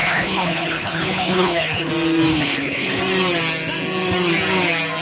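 Several Yamaha F1ZR two-stroke race motorcycles running hard past the camera. Their overlapping engine notes keep rising and falling in pitch as the riders rev and change gear.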